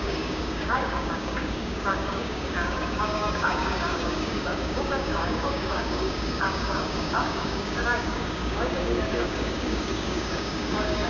Solingen, Deutschland - Rund um den Busbahnhof / Around the bus station
Geräusche rund um den Busbahnhof in Ohligs: Stimmen, Busse, PKW ein Zug, ein Presslufthammer an der Brücke 180 m südöstlich. / Noise around the bus station in Ohligsberg: voices, buses, cars, a train, a jackhammer on the bridge 180 meters to the southeast.